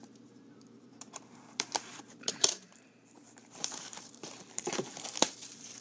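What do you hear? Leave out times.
Cellophane shrink wrap being torn and crinkled off a sealed trading-card box, in irregular crackles and sharp clicks.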